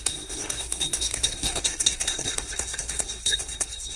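Wire whisk beating a thin liquid dressing in a glass bowl: a rapid, even clatter of the wires against the glass, many strokes a second.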